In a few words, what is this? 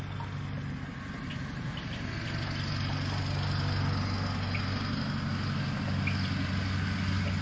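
vehicle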